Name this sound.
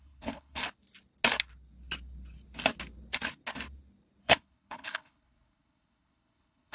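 screws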